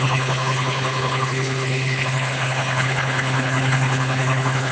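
Power sander running steadily on a teak board: a constant low hum with a light hiss.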